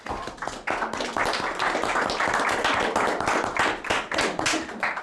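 A small group applauding with dense, irregular hand claps. The clapping builds over the first second and stops near the end.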